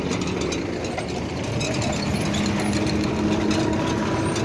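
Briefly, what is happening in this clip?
Diesel tractor engine running steadily while pulling a seed drill across a field.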